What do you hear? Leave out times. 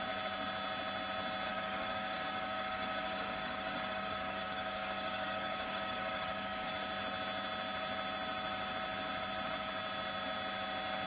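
Steady hum with a hiss underneath and several fixed whining tones, unchanging throughout.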